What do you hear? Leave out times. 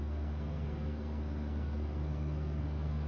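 Cessna 172R's four-cylinder Lycoming engine and propeller droning steadily.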